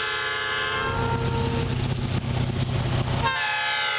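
Diesel locomotive air horn sounding a long blast over a low engine rumble; about three and a half seconds in a fresh blast begins, its pitch sliding slightly lower.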